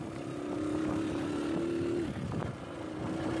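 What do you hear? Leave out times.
Small motorcycle engine running under way.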